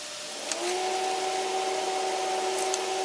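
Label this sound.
hum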